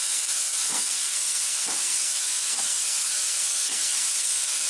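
Steady faint hiss with four light clicks about a second apart: steel plates being handled and set down on a steel workbench.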